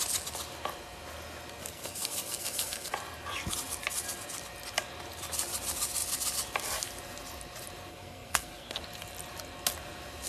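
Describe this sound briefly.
Seasoning being shaken from a shaker jar over fish fillets.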